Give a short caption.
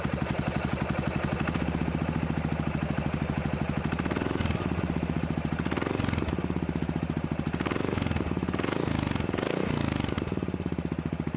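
Yamaha SR400's 399 cc single-cylinder four-stroke being kick-started.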